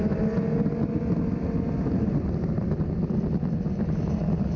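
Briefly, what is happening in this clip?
Honda CB1300's inline-four engine running hard under way, its pitch rising again and again as it accelerates through the gears, heard from on board the bike.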